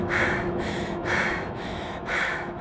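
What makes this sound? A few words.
breathing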